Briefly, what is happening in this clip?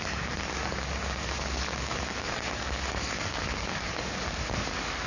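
Steady rain falling on wet pavement.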